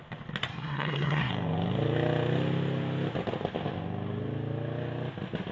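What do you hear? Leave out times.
Rally car engine approaching and passing through a gravel hairpin, revving hard, its pitch rising and falling with throttle and gear changes. A run of sharp cracks comes as it nears.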